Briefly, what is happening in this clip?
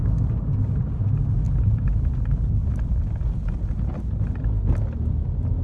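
In-cabin driving noise of a Chevrolet Corsa.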